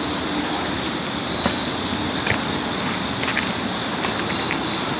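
Steady, high-pitched chorus of insects singing in the woods, with a few short clicks mixed in.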